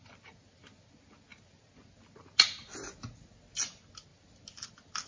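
Close-miked mouth sounds of a person eating sauce-covered shrimp by hand: quiet chewing clicks, with a few sharp wet smacks about two and a half seconds in and another a second later as the food goes to the mouth and the fingers are sucked.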